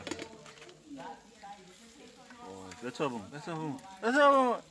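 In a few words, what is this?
voice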